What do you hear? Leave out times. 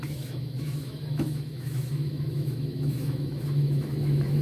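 Flour frying in hot ghee in a wok, bubbling and sizzling with faint crackles as a spatula stirs it, over a steady low hum.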